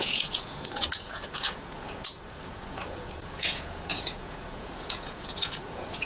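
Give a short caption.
Plastic raffia string and a cut strip of plastic bottle crinkling and crackling in the hands as the string is threaded through and knotted: scattered light crackles and clicks, unevenly spaced.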